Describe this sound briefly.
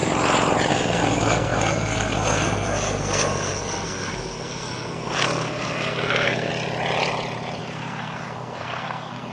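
Pitts Model 12 aerobatic biplane's 360-horsepower nine-cylinder radial engine and propeller running at power on an inverted pass.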